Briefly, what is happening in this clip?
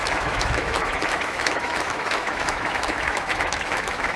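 Crowd applauding, many hands clapping densely.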